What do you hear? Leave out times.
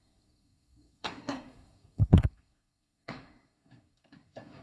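A metal spoon knocking and scraping against a metal pan while thick rava kesari is stirred.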